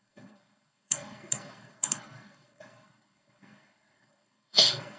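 Computer mouse buttons clicking: a handful of separate, scattered clicks, the loudest near the end.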